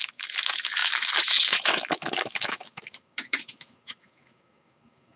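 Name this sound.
card pack wrapper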